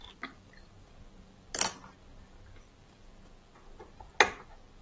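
A few light clicks and taps of painting tools handled on a wooden desk: a paintbrush set down right at the start, then two more taps about two seconds in and near the end, in an otherwise near-silent room.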